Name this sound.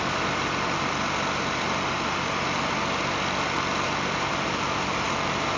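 fire truck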